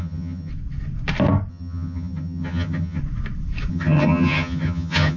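A box being handled on a wooden desk during unboxing: one loud knock about one and a half seconds in, then light clicks and rustling, over a steady low hum.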